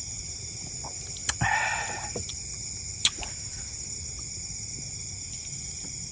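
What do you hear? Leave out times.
Steady, high-pitched chorus of night insects.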